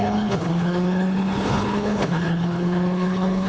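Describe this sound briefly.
Ford Fiesta R5 rally car's turbocharged four-cylinder engine heard from inside the cabin at speed.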